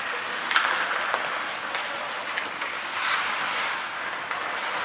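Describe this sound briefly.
Ice hockey play in a rink: a steady scraping hiss of skates on the ice, with sharp clacks of sticks and puck striking now and then.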